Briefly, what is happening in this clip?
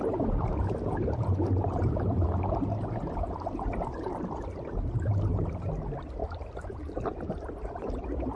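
Scuba diver breathing through a regulator under water.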